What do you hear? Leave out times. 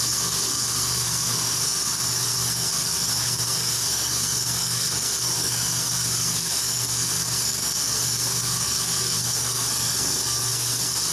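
A steady electric motor hum with a strong high hiss, unchanging throughout.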